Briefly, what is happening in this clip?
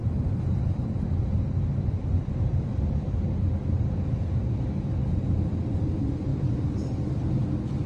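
MTR M-train electric multiple unit running along an underground platform behind glass screen doors: a steady low rumble with a motor hum.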